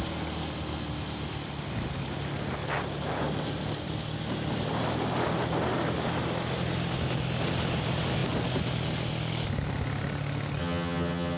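Motorcycle engine running steadily while riding, with wind rush over the microphone; the engine note shifts slightly about nine seconds in.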